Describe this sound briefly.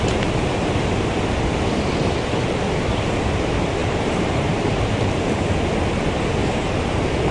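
Steady rushing outdoor background noise without any distinct event.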